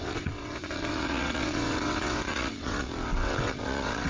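Dirt bike engine revved hard and held high as the bike struggles up a muddy rutted climb, the wheel spinning in the mud; the revs drop about two and a half seconds in, then pick up again, with a few dull thumps from the bike.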